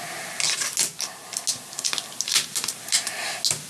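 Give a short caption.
Adhesive tape being handled: clear tape and duct tape pulled, torn and pressed, giving irregular crackles, crinkles and short tearing rasps.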